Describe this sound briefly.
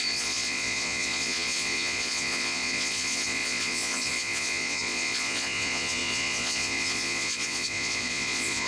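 Wood campfire crackling, with many small sharp pops and snaps over a steady hiss of burning logs. A steady high drone like an insect chorus runs underneath, with a few short high chirps.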